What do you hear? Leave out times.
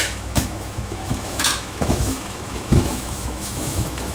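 Packing tape ripping off a handheld tape gun dispenser as strips are pulled across a cardboard box, about five long rasping pulls. Between them come shorter clicks and knocks from the dispenser and the box being handled.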